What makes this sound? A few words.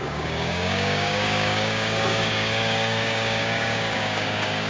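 engine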